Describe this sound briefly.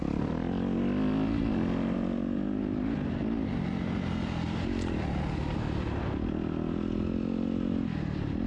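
2017 Yamaha YZ250FX dirt bike's 250 cc four-stroke single-cylinder engine running under way on a dirt trail, its pitch rising and falling again and again with the throttle, with some clatter over the rough ground.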